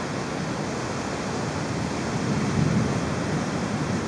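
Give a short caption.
Heavy storm rain and wind.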